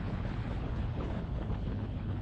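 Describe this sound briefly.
Motorcycle engine running under way, with wind rushing over the microphone.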